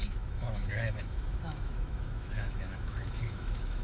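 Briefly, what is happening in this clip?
Car cabin noise while driving slowly: a steady low rumble of engine and tyres with a few small clicks.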